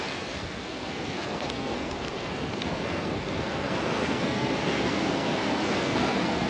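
North Sea surf breaking steadily on a steep sand beach, mixed with wind buffeting the microphone.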